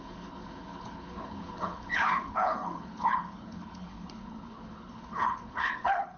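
Small dogs barking in two short bursts of sharp barks, about four barks around one and a half seconds in and about five more around five seconds in.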